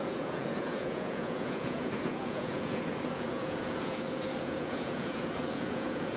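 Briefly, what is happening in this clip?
Metro train running, heard from inside the carriage.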